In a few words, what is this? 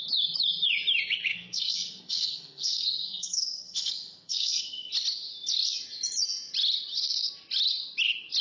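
bush lark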